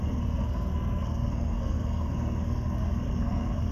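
A motorcycle engine runs steadily at cruising speed, with road noise from a rain-wet highway. Crickets chirp faintly underneath.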